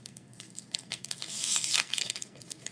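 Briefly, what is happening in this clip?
Trading-card booster pack wrapper being torn open and crinkled by hand: irregular crackles and rips.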